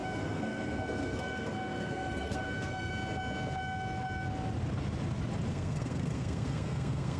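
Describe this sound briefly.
Level-crossing warning siren sounding a loud, steady high tone.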